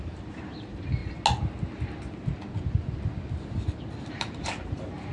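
Hands handling and pulling apart a raw whole chicken on a plate: soft wet handling noises with a few sharp clicks, one about a second in and two close together near the end.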